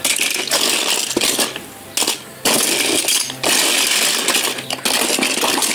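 Diecast metal toy cars (Hot Wheels and Matchbox) clattering against each other as a hand rummages through a box full of them, in several bursts of rattling with brief pauses between.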